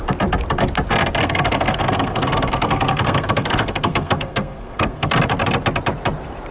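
Rapid, irregular wooden clicks and knocks from a fishing boat's wooden net-lifting gear and hull, with a hiss in the middle, thinning out and ending in two louder knocks.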